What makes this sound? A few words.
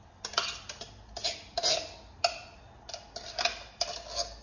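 spoon scraping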